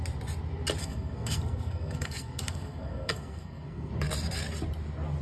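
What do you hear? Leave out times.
A knife scraping and tapping at a plastic pouch of curd, working the curd out into a glass bowl: an irregular string of scrapes, rustles and light clicks. A low steady hum runs underneath.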